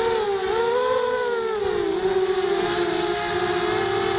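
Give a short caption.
Brushless motors and propellers of a 250-size FPV racing quadcopter whining in fast, low flight. The pitch holds steady.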